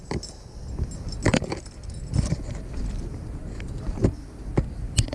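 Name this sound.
fishing gear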